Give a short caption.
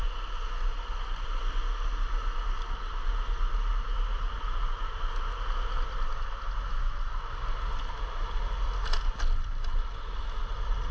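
Electric scooter ride: heavy wind rumble on the microphone over a steady whine.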